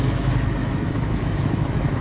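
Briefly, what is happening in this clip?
Loud, steady street noise of vehicle engines running.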